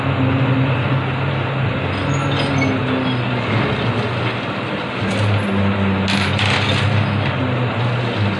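Low male voices chanting Sanskrit mantras in a steady monotone during a Hindu puja, with two quick metallic clinks about six seconds in.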